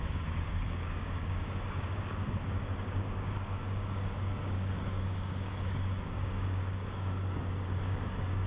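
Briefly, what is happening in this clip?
Diesel engines of a Komatsu crawler bulldozer and a dump truck running steadily under load, a constant low drone.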